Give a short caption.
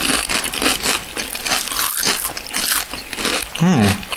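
Two people biting and chewing crisp potato chips close to their microphones.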